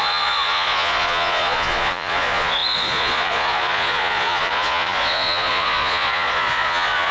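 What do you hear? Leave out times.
Volleyball rallies in a large indoor hall: repeated short, high sneaker squeaks on the court and the ball being struck, over a steady din of spectators' and players' voices.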